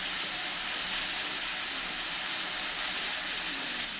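Steam hissing steadily from GWR 5600 class 0-6-2 tank locomotive No. 5637.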